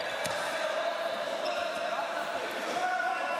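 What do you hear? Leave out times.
Freestyle wrestling bout in a large, echoing sports hall.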